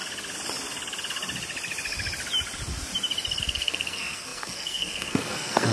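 Insects in the grass trilling in repeated rapid pulsing phrases about a second long. Near the end there is a louder crackling rustle.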